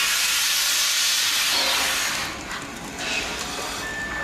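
Steam locomotive's open cylinder drain cocks blowing out steam in a loud hiss, which eases to a quieter hiss after about two and a half seconds.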